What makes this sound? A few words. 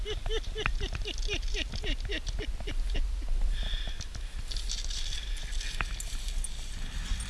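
animal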